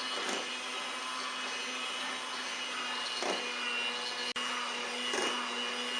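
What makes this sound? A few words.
kitchen appliance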